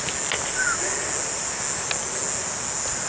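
Night insects chirring in a steady high hiss, with a few faint clicks; the sharpest click comes about half a second in.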